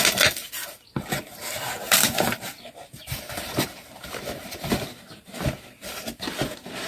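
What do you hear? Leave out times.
A cardboard shipping box being opened with scissors: packing tape cut and torn, cardboard flaps rustling and scraping as they are pulled back, with several sharp clicks and snaps scattered through.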